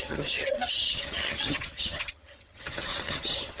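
Hurried rustling, bumps and whispery breathing of people scrambling to hide in the dark, with handling noise on the camera; it drops nearly quiet for a moment about two and a half seconds in.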